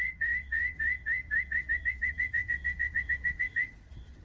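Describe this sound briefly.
A person whistling to call racing pigeons down into the loft.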